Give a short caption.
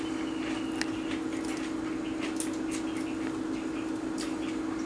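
A steady low hum.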